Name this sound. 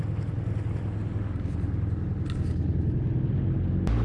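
boat engine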